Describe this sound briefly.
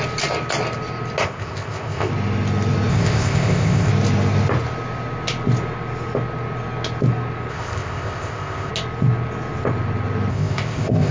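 Wooden rolling pin rolling dough out on a round wooden board.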